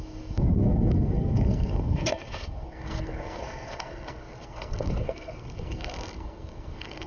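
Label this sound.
wind noise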